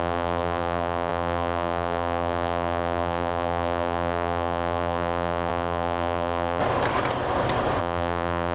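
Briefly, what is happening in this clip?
Heavy-duty truck's diesel engine idling steadily in neutral, heard from inside the cab.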